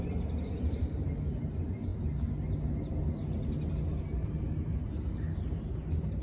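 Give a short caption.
Outdoor wetland ambience: a steady low rumble.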